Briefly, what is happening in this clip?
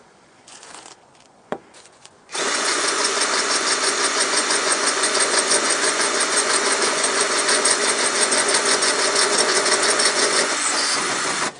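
Power drill spinning a long extension rod to drive a roof-rack bracket screw tight: a short run, a pause with a click.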